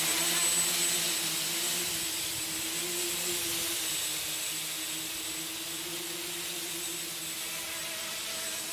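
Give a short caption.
Home-built hexacopter's six electric motors and propellers buzzing in flight, the pitch wavering up and down as the motors speed up and slow down.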